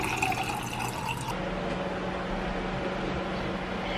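Water pouring from a plastic pitcher into a drinking glass, stopping about one and a half seconds in. A quiet room tone with a steady low hum follows.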